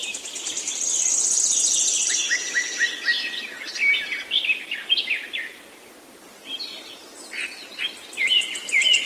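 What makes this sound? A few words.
bird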